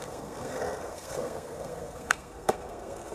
A skater is doing his stuff and a biker pass nearby.